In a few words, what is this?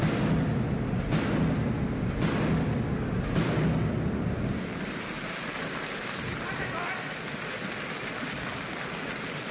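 anti-aircraft gun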